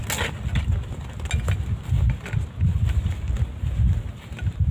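Footsteps on dry grass and a dirt path, with scattered light clicks over a low, uneven rumble.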